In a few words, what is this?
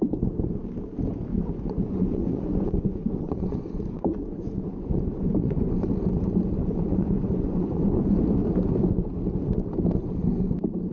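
wind noise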